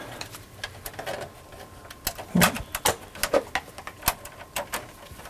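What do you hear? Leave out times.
Gloved hands working a stiff electrical conductor into a metal breaker panel.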